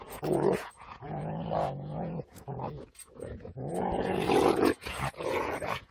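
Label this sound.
dogs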